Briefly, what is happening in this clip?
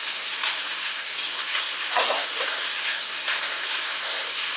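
Broccoli and onion sizzling steadily in hot oil in a wok on high heat.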